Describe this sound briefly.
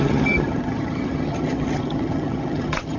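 Mitsubishi Pajero's 2.8-litre turbo diesel idling steadily, heard from inside the cabin, with a few sharp clicks and knocks from handling the interior and doors.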